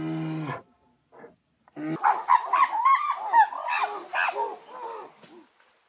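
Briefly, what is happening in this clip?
Wild animal calls in turn.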